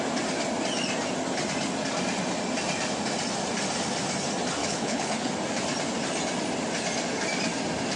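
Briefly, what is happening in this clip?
Freight train wagons rolling past at speed: a steady rumble and rattle of steel wheels on the rails, with a few faint, short high wheel squeals.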